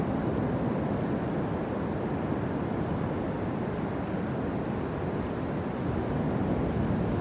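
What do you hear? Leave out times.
Pacific surf breaking on the beach as a steady wash of noise.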